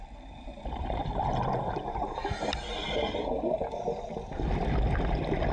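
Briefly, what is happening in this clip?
Muffled underwater noise picked up through a waterproof camera housing.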